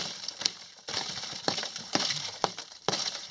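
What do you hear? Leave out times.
A steel rock hammer striking a hard rock face again and again at an uneven pace, chipping off ore samples with a gritty crunch of breaking rock between the blows.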